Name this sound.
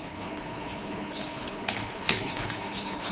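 plastic tablet frame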